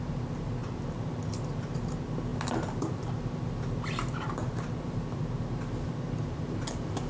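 Irregular small metallic clicks and ticks from fingers working the parts of a Kodak Retina's Synchro-Compur leaf shutter mechanism. The clicks are scattered, the loudest about a third of the way in, with a few more close together near the end.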